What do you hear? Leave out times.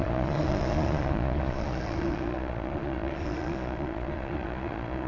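CSX mixed freight train's cars rolling past, a steady rumble of wheels on rail with a thin, steady high tone running through it, slowly getting quieter.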